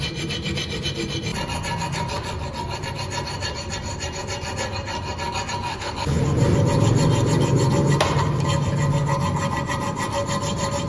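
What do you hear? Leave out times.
Wood being scraped and rasped by hand.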